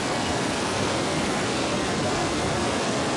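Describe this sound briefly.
Loud, steady rushing noise of wind and road buffeting a phone microphone in a moving car at highway speed.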